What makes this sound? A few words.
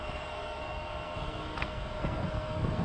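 excavator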